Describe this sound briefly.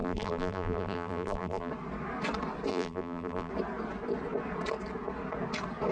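Mouth sounds of eating soft whipped-cream cake, with wet smacking and chewing, mixed with a metal spoon scraping cream from a plastic tub. These come as irregular short clicks and crackles.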